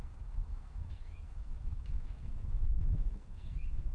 birds chirping in a Chalpowski alley nature reserve
27 January